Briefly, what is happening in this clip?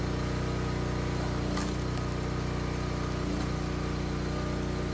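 Gas engine of a Wolfe Ridge 28-ton high-output log splitter running steadily, with a couple of brief sharp knocks along the way.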